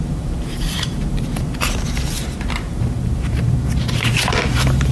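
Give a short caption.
Paper inserts from an iPhone box rustling and crinkling as they are handled and pulled apart, in short scratchy bursts.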